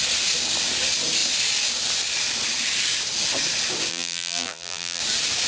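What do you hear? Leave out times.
Narrow-gauge steam locomotive moving slowly, with a steady loud hiss of steam venting from its open cylinder drain cocks beside the wheels.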